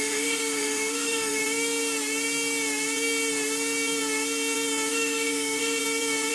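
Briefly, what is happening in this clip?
MWR-JGS mini grooving tool running under load while it cuts serration grooves into a 2.5-inch tube hole in a boiler-drum tube sheet. Its motor whines steadily over a constant hiss.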